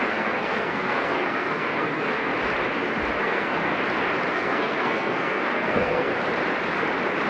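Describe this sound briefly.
Concert audience applauding steadily.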